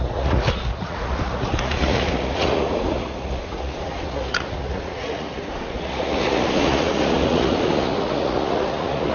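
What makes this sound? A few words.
ocean waves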